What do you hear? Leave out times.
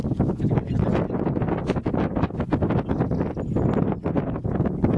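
Wind buffeting the microphone outdoors: a loud, uneven rumble with a constant crackle.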